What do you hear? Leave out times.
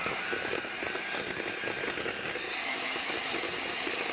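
Electric hand mixer running steadily at speed, its beaters whirring through cake-like batter in a glass bowl.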